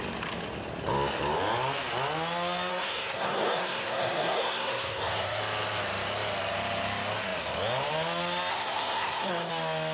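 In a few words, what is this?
chainsaw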